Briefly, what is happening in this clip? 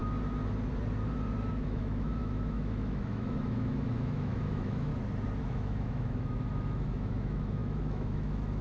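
Dump truck's diesel engine running steadily as the truck drives off, its pitch shifting as it picks up speed.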